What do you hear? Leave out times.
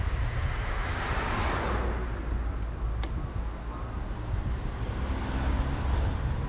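City road traffic heard from a bicycle.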